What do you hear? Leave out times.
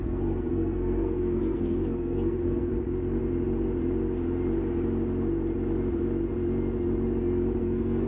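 Honda CB1000 inline-four motorcycle engine running steadily while being ridden.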